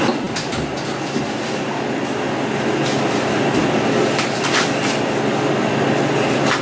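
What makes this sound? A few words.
machine drone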